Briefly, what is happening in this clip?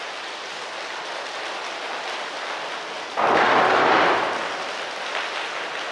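A choir's body-percussion rainstorm: a steady patter of hands, with light claps and snaps, sounding like rain.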